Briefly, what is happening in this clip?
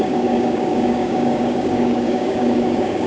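Steady hiss and machine hum of a lampworking bench with its glassworking torch burning.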